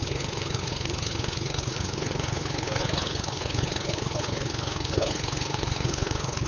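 Diesel engine of an Eicher tractor running steadily at constant speed, driving the pump that draws the pond water out through the hose.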